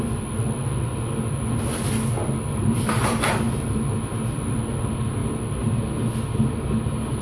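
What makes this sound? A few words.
baking tin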